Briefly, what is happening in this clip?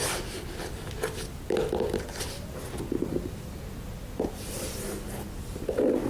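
ASMR sneaker tapping: fingers tapping, scratching and rustling on the leather upper and laces of a Nike Dunk High, a string of scattered soft taps and rustles with a few sharper knocks.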